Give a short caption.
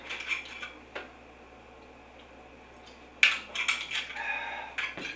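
Glass liquor bottle being handled.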